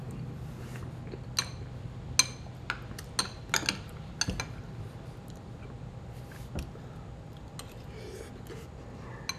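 Metal spoon clinking against a ceramic bowl while eating, a string of sharp, ringing clinks bunched between about one and a half and four and a half seconds in, with a few more later.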